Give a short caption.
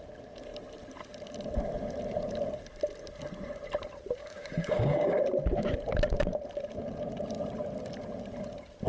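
Muffled underwater sound picked up by a camera moving through shallow reef water.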